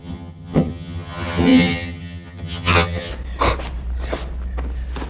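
A man gasping and straining for breath as he heaves himself into a leather chair, with a few sharp knocks and thumps from his movements, over a steady low hum.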